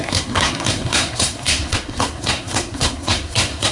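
A tarot deck being shuffled by hand, the cards slapping together in a steady rhythm of about four strokes a second.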